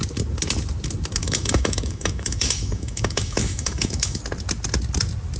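Small wood campfire crackling: irregular quick snaps and pops, with a couple of louder cracks in the middle.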